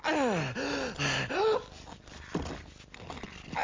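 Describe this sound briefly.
A man's strained groans and grunts of effort, several drawn-out moans whose pitch swells up and falls away, with breathy gasps between them.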